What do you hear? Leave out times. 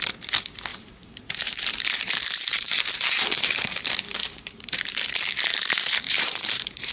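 Foil trading-card pack wrappers crinkling and crumpling as packs are handled and opened, in several spells with short pauses between.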